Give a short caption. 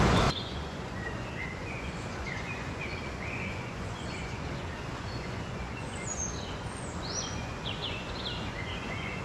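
Mountain stream rushing over rocks in a steady wash, with small birds chirping and calling off and on over it, most often in the first two-thirds.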